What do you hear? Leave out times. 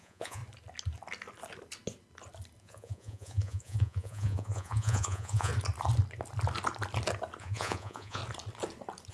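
Pit bull chewing raw food right at the microphone: dense, irregular crunching and cracking as it bites through a whole raw quail, bones and all, mixed with wet smacking and slurping of raw meat.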